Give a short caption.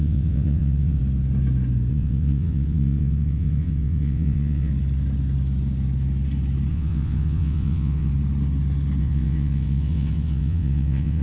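A steady low, engine-like hum that holds level without breaks, with a faint thin high whine above it.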